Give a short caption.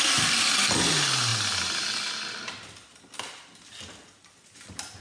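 Electric angle grinder cutting metal.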